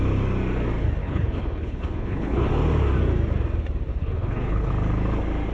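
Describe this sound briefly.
Motorcycle engine running as the bike rides slowly over a rough, muddy road.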